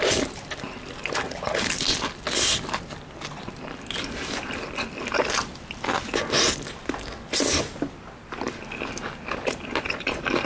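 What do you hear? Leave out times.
Crispy breaded fried chicken being bitten and chewed: many sharp crunches of the coating, with chewing between.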